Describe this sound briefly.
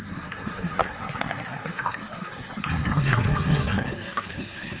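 Scuba diver breathing through a regulator underwater.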